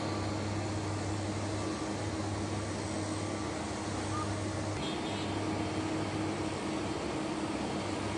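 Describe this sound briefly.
A motor engine running steadily with a constant low hum and road or mechanical noise over it.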